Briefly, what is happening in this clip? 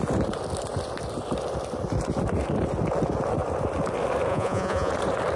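A Onewheel Pint X electric board's single tire rolling over a dirt and gravel trail.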